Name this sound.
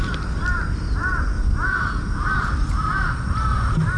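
crow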